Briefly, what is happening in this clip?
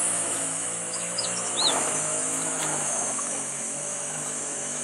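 Insects buzzing steadily at a high pitch.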